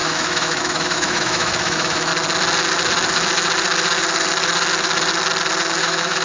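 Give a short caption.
F450 quadcopter's electric motors and propellers running at a steady whining hum with a hiss of rushing air, heard from the camera on board.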